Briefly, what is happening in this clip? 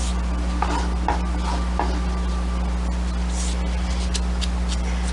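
Chef's knife scraping and tapping on a plastic cutting board and small bowl as sliced scallions are pushed into the bowl.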